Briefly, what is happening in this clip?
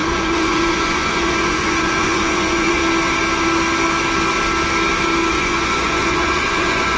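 Server cooling fan running steadily: an even rush of air with a constant hum and a few fainter high whines over it.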